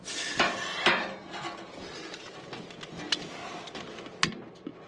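Sharp clicks and light metallic knocks inside a propane RV oven as a long-reach lighter is brought to the burner to light it by hand, because the oven's own clicker igniter won't light it. A hiss fills the first second, and the loudest click comes near the end.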